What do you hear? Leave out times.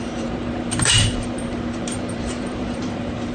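Small screws clinking as they are dropped into and set in the holes of an RC car's engine gear plate.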